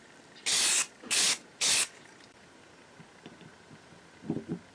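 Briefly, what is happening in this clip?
Aerosol spray paint can hissing in seven short bursts, grouped two, two and three, as grey paint goes onto the drill parts.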